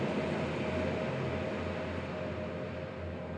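Steady background ambience: a low hum and hiss with a faint held tone, easing off slightly toward the end.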